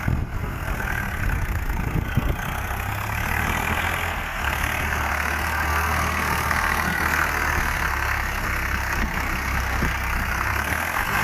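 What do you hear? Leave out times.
Old Standard diesel tractor engine running under load as it pulls a trolley heaped with sand.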